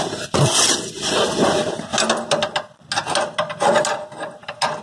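A run of irregular metal clicks, clanks and scrapes as the John Deere 37A snowblower's mounting hardware is worked into place by hand under the tractor.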